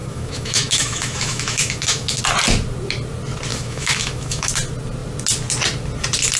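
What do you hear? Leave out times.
Crinkly wrapper of a chocolate-covered mazapán candy being handled, torn open and peeled back by hand.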